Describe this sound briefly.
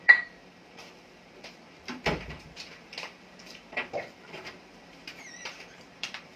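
A frying pan of oil heating on a portable stove: a steady low hum under scattered sharp ticks and clinks.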